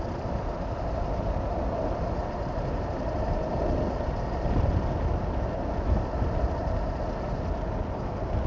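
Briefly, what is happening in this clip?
Honda CB500X's parallel-twin engine running at a steady road speed, mixed with wind rushing over a helmet-mounted microphone.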